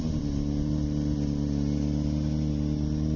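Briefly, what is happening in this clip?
Kawasaki ZX-6R's inline-four through an M4 Tech 1 slip-on exhaust, accelerating hard through the gears. The engine note climbs in pitch, drops at each upshift and climbs again.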